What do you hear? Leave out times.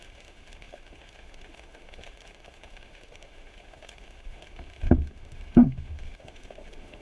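Water heard through a submerged camera.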